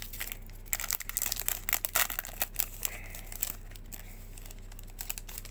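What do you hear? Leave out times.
The foil wrapper of a Panini Prizm football card pack being torn open and crinkled by hand.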